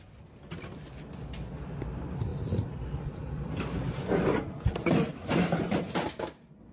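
Handling sounds as a bowl holding a plastic bag of brined fish fillets is taken out of a refrigerator, with plastic rustling over a low steady hum. The noise grows busier in the second half and drops away suddenly near the end.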